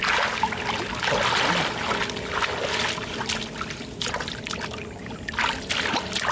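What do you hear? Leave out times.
Muddy paddy water splashing and sloshing as a man churns through it with his hands and legs while hand-fishing.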